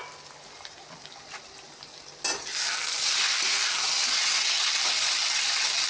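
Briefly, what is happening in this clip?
Potatoes and masala frying in mustard oil in an iron kadhai.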